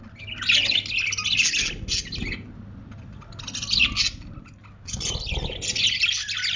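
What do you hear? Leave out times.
A flock of budgerigars chattering: a dense stream of high, rapid chirps that comes in bursts with short pauses between them.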